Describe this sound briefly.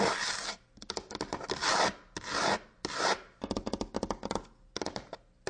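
Long fingernails scratching fast on a textured box.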